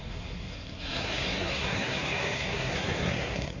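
Electric demolition hammer chiselling out the soil and paving around a bollard's base, mixed with passing road traffic including a lorry; the steady din grows louder about a second in.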